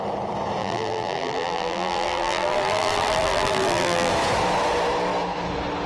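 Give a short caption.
Drag race car engines running loud at the strip.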